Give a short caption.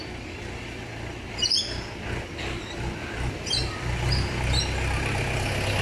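Small birds in an aviary chirping with short, high calls.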